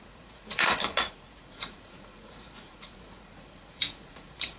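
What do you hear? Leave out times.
Eating sounds: soft scattered clicks of chewing and mouth sounds.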